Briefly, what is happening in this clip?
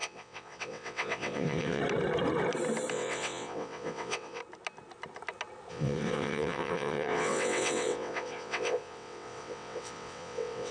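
A scuba diver's breathing through a regulator.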